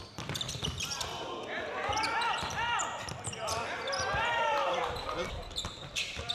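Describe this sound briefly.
Basketball play on a hardwood gym floor: the ball bouncing and knocking, with short high squeaks now and then, under players' voices calling and shouting through most of it.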